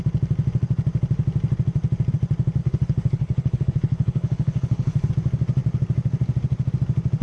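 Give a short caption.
Motorcycle engine idling close to the microphone with a steady, even beat.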